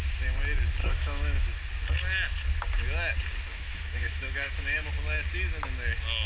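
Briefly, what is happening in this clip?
Low, steady rumbling handling noise from a chest-worn camera as its wearer moves about, under faint, indistinct voices.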